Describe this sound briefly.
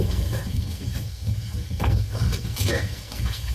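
Irregular knocks and clatter of objects being handled.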